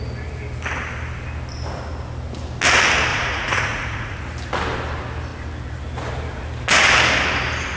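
Jai alai ball (pelota) cracking against the fronton walls and floor during a rally, about six sharp hits with a ringing echo after each; the loudest two are about four seconds apart.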